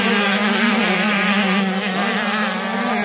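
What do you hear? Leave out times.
Several 85cc two-stroke motocross bikes buzzing at high revs, their overlapping pitches rising and falling as the throttles open and close, over a steady lower drone.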